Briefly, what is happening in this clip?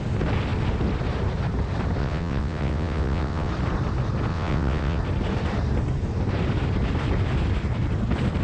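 Rental racing kart's engine running at speed under race load, heard from on board, with wind buffeting the microphone.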